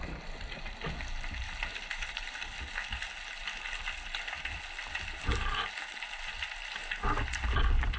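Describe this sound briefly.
Underwater background hiss and fine crackle picked up through a camera housing.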